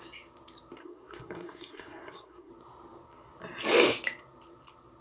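Spoon scraping and tapping in a plastic takeout container of rice, with scattered small clicks of utensils. About three and a half seconds in, a short, loud puff of breath close to the microphone.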